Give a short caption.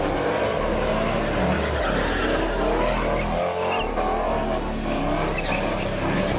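A car doing burnouts and donuts: its engine revs hard while its tyres squeal and spin against the pavement.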